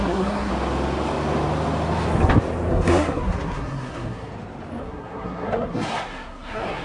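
Diesel semi truck running while shelled corn pours from an overhead holding bin into its grain trailer as the load is topped off. There is a sharp knock just before two and a half seconds in, and after it the sound drops to a quieter steady rumble.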